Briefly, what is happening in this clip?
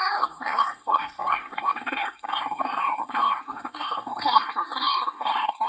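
White-breasted waterhens calling.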